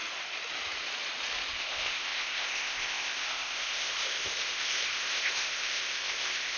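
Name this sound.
waterfall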